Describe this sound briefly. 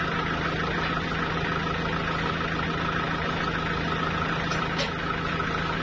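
The stationary engine driving a homemade band sawmill runs steadily with a whine.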